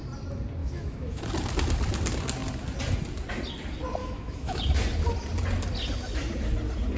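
Feral pigeons on a street: a burst of wing flapping about a second in, followed by short high chirps from small birds now and then.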